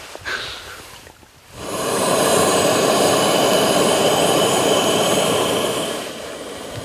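Portable propane grill and stove burners running with a steady hiss. It starts about one and a half seconds in and is loud for about four seconds, then goes on more quietly near the end.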